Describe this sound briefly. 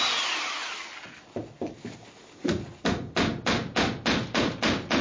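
Cordless drill boring a rivet hole through a boat's rib and planking.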